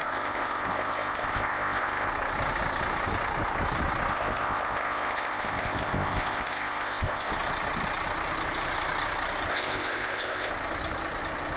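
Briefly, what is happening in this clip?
Mercedes-Benz Actros 1841 MP2 tractor unit's V6 diesel engine idling steadily.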